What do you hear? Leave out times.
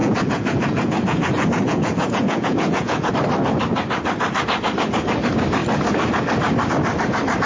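LMS Black Five steam locomotive 44871 running at speed, its exhaust beats coming in a fast, even rhythm together with the wheel-and-rail noise of the carriages, heard from an open carriage window.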